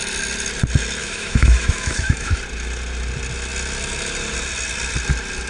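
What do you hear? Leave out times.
Go-kart engine heard from the driver's seat, its revs rising and falling lap after lap through the corners, over a steady low rumble. Several sharp thumps are heard along the way.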